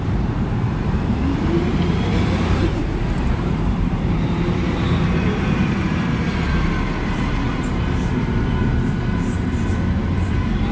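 Compressed-natural-gas city transit bus pulling away from a stop: a steady low engine rumble, with a whine that rises in pitch as the bus gets under way, over street traffic.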